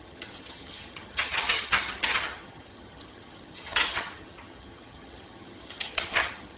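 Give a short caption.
A handful of short rustling and scraping handling sounds, as of paper or small objects being moved, over a low steady room hum.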